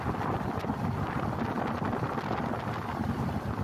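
Wind buffeting the microphone through an open car window while driving, over steady road noise.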